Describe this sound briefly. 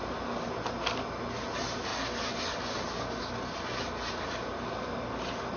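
Close-up eating-and-handling noises: scratchy rubbing and rustling as hands work a burger and rub crumbs off the fingers.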